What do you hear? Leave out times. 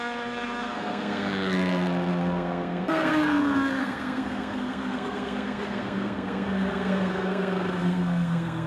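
Proton R3 race cars' engines heard from the pit lane.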